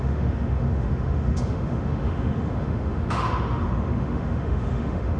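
Steady low rumble of road traffic, with one brief, brighter noise about three seconds in that fades within half a second.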